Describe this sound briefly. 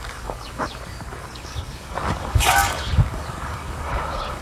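Outdoor ambience of small birds chirping and tweeting in short scattered calls.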